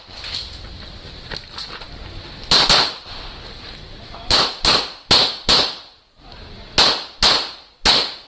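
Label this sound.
pistol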